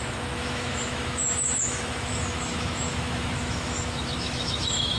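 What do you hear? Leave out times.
Small birds chirping in short scattered calls over a steady low hum.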